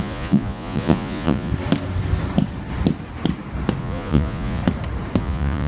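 Rubber mallet tapping a cast-in-place tactile indicator panel down into wet concrete, to bed it flush with the path. The taps are short and even, about two a second.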